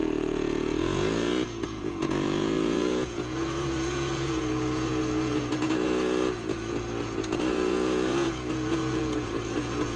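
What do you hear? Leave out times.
A 1975 Yamaha DT250's single-cylinder two-stroke engine pulls the bike along a woods trail, its revs rising and falling with the throttle.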